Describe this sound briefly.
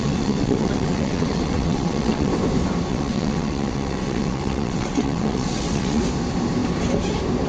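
Taiwan Railways passenger train running along the line, heard from inside the carriage: a steady rumble of wheels on rail with a few faint clicks from the track.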